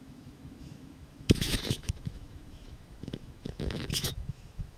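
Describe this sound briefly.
A hiker's footsteps on sandstone, picked up by a body-worn camera as dull, irregular thumps.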